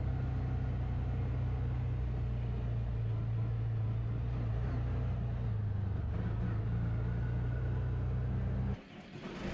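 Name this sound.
engine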